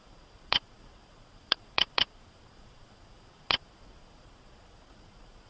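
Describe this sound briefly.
Seven sharp clicks from a computer mouse and keyboard.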